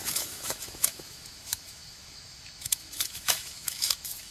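Scattered sharp clicks and crackles of dry leaf litter and twigs being handled while a mushroom is cut from the forest floor with a knife, about eight separate ticks spread through, over a faint steady high-pitched background drone.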